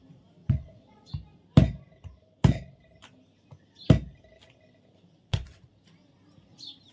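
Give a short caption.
A blade hacking into a fresh coconut, about ten sharp blows at an uneven pace. Birds chirp faintly in the background.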